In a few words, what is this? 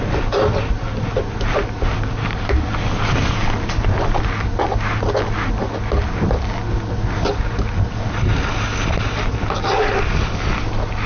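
paint spreader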